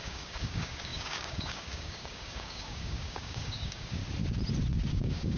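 Wind buffeting the microphone, with rustling and swishing as a butterfly net is swept through low flowering brush. The wind grows louder near the end.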